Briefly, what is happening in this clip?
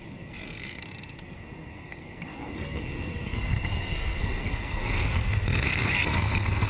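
Inside the cabin of a Pilatus Porter jump plane the engine's steady drone is muffled.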